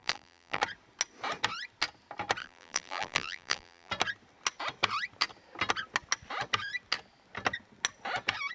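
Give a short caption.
Trewhella monkey grubber hand winch being levered.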